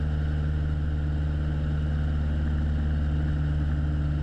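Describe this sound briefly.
Piper Colt's four-cylinder Lycoming O-235 engine and propeller droning steadily in flight, heard from a camera mounted out on the wing strut.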